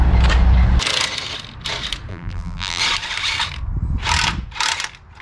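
Cordless impact wrench working on rusty front-suspension bolts. It runs steadily for about the first second, then fires in several short bursts.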